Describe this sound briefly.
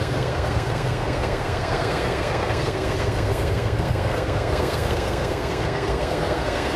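Long intermodal freight train of trailers and container cars passing at speed, nearly 70 mph: a steady loud rumble with the clickety-clack of wheels over the rails.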